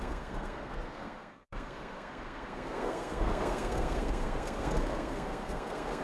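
Hailstones pattering down on a street and balcony, a dense grainy hiss, with wind buffeting the microphone as a low rumble. The sound cuts out briefly a little under two seconds in, then comes back louder.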